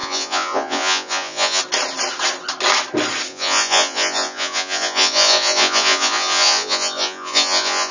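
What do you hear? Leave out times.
Gritty scraping of a hand tool spreading a wet terrazzo mix of marble chips across a concrete floor, in quick, irregular strokes that go on without a break.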